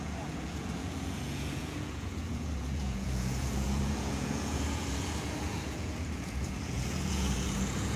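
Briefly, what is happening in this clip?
Street traffic at a road crossing.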